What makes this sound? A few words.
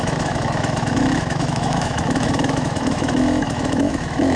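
motorcycle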